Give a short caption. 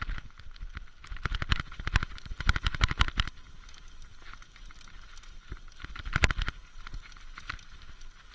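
Mountain bike rattling and knocking over rough grassy ground, heard through a handlebar-mounted camera.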